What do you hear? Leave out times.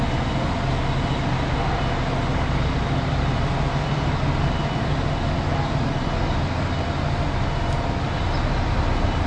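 Steady, loud motor-vehicle engine rumble.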